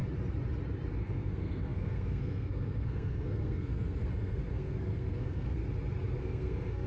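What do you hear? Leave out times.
Steady low rumble of a car's engine and tyres on the road, heard from inside the moving car's cabin at motorway speed.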